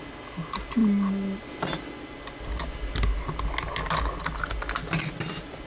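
Small metal objects clinking and clattering as they are handled on a desk, with scattered sharp clicks and two loud clacks close together near the end.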